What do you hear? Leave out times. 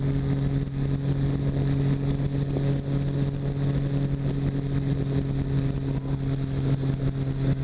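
Weight-shift control trike's engine and pusher propeller running steadily in flight: a constant drone with a strong low hum that holds one pitch throughout.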